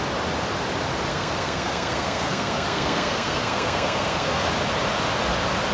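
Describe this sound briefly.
Waterfall and rushing mountain stream cascading over granite boulders.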